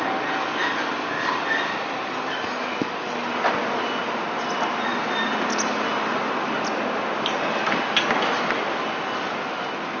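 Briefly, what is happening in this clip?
Construction-site din: a steady mechanical rumble of machinery with scattered metallic clanks and clicks.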